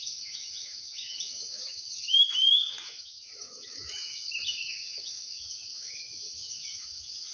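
Steady high-pitched insect chorus with birds calling over it in short chirps and rising whistles; the loudest are two rising calls about two and two and a half seconds in.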